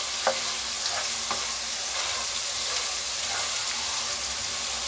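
Garlic, ginger and ajwain sizzling in hot oil in a nonstick kadhai as they brown, stirred with a spatula. A few light taps and scrapes of the spatula against the pan sound over the steady sizzle.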